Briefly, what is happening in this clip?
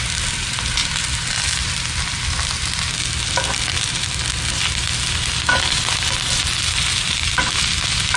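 Wahoo medallions frying in oil in a cast-iron skillet: a steady sizzle, with a few sharp clicks scattered through it.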